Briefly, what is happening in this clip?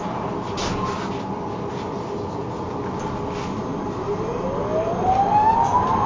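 Electric tram's traction drive whining, heard from inside the car: the whine falls in pitch as the tram slows to a stop.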